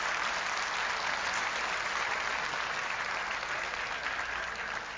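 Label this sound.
crowd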